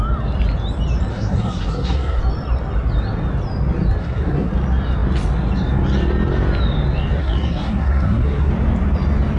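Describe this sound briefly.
Steady low rumble of motor traffic, with birds chirping over it now and then.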